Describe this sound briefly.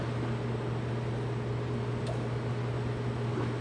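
Steady low mechanical hum of machinery with a constant tone over it, in a room around a large aquarium tank. A few faint light splashes sound as a gloved hand dips into the water.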